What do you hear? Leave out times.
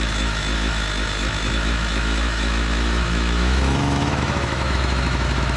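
Chicago Electric 800-watt two-stroke portable generator engine running with its speed wavering.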